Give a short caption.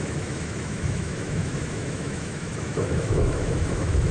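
Heavy rain falling steadily.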